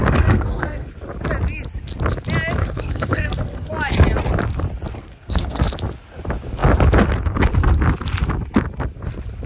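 Blizzard wind buffeting a phone's microphone in loud, uneven gusts, with a man's voice calling out briefly a few times over it.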